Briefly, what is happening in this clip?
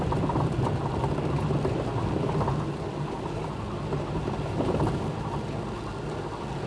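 Heavy rain drumming on a car's roof and windshield, heard from inside the cabin over the steady low hum of the car moving on a wet road. A few short knocks stand out now and then.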